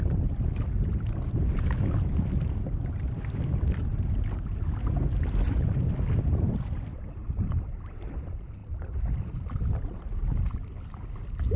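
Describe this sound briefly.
Wind buffeting the microphone with a heavy low rumble, over water splashing and lapping as a kayak is paddled through light chop.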